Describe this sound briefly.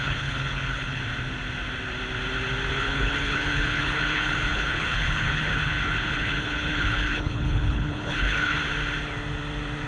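Sport motorcycle engine running at road speed under a steady rush of wind on the helmet-mounted microphone.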